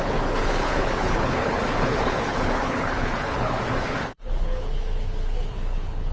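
Rubber-tyred Mexico City Metro train running alongside the platform with a loud rushing rumble. About four and a half seconds in, the sound cuts off abruptly and gives way to the steadier, duller low rumble and hum of a train car heard from inside while it travels.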